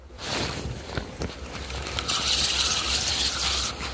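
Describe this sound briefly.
A hooked fish splashing and thrashing at the water's surface on the line, mixed with rustling and handling noise.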